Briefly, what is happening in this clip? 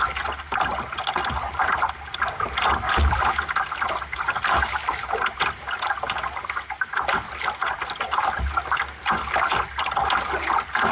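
Water splashing and lapping against the hull of a small sailing dinghy under way, an irregular patter of small slaps, with gusts of wind rumbling on the microphone now and then.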